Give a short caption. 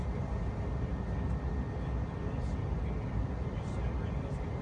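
Airliner cabin noise on approach: the engines and airflow make a steady low roar, with a thin steady whine above it.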